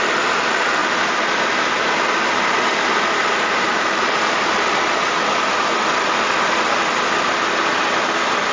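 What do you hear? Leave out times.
Helicopter in flight heard from inside the cabin: a steady drone of engine and rotor, with a faint steady high whine over it.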